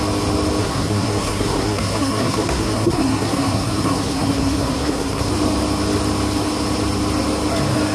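A steady machine hum with several held tones over a low rumble, with a faint click about one and a half seconds in and a sharper one about two and a half seconds in.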